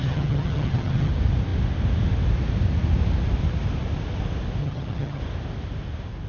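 Ocean surf and wind buffeting the microphone: a steady, low-heavy rush of noise that slowly fades out near the end.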